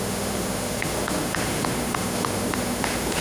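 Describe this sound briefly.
Handclapping.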